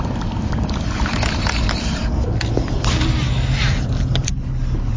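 Baitcasting reel being cranked to retrieve a lure: a rasping whir about three seconds in and a single sharp click near the end, over a low steady hum.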